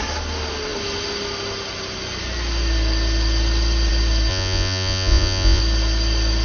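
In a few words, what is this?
car engine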